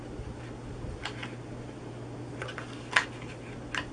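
Soft rustles and taps of cardstock being folded up and pressed together by hand into a small box, with a sharper tap about three seconds in, over a faint steady hum.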